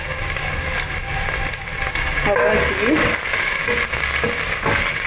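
Sliced onions sizzling in hot oil in a stainless steel pot, stirred with a wooden spoon, with a brief clatter about halfway through.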